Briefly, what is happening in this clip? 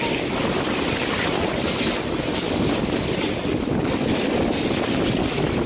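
Wind buffeting the microphone over a steady wash of sea water against a boat's hull, rising and falling in gusts.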